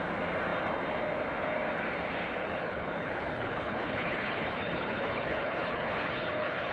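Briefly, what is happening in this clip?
Boeing 747 freighter's four jet engines on approach, passing low overhead.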